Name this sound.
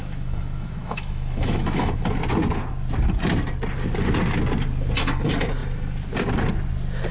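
washing machine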